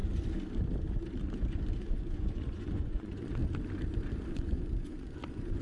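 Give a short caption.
Bicycle being ridden along a city street: heavy low rumble of wind on the microphone and tyres on the road.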